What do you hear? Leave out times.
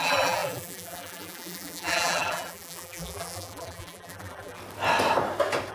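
Water running from a tap into a sink.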